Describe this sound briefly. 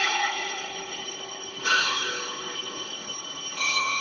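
Church altar bells rung at the consecration of the Mass, signalling the elevation of the host.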